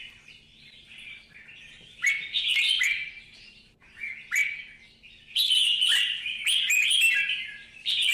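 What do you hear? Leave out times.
Caged red-whiskered bulbul singing.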